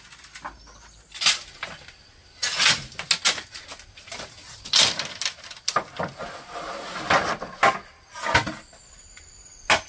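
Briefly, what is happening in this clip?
Irregular knocks, taps and clatter of bamboo being worked by hand, some strikes sharp with a brief ring after them.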